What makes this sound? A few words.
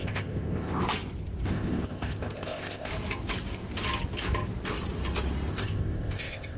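ladle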